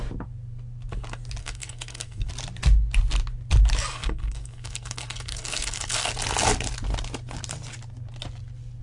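Foil wrapper of a 2020 Bowman Draft trading-card pack crinkling and being torn open by hand, the loudest tearing about two-thirds of the way through. Two dull thumps come a few seconds in.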